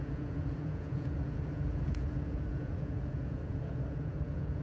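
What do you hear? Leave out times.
Funicular cable car running on its rails down the inclined shaft.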